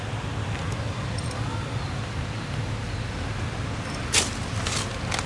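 Steady low outdoor background rumble, with a few short sharp crackles near the end.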